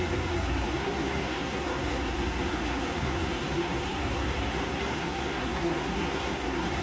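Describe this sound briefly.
Tormach PCNC 1100 CNC mill spindle running steadily as an end mill cuts sheet stock under flood coolant.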